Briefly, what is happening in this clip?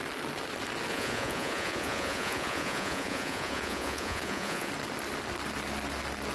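Steady rain falling on wet stone paving: an even hiss with scattered drop ticks.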